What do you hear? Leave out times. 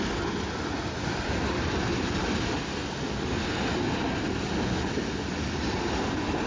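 Loaded coal hopper cars rolling past.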